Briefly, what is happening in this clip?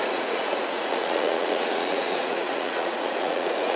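Loaded autorack freight cars rolling past, a steady noise of steel wheels on the rails throughout.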